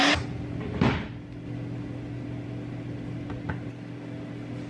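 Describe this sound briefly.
Countertop blender running and spinning down.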